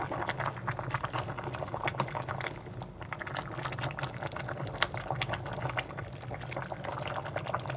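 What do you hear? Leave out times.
Tofu-and-mushroom stew bubbling at a full boil in a stainless steel pot: a dense, irregular crackle of bursting bubbles over a low hum.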